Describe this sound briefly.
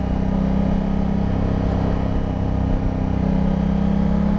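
Honda Africa Twin's parallel-twin engine running steadily under way.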